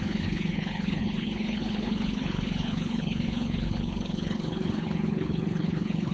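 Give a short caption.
Fishing boat's engine running steadily with an even, unchanging drone.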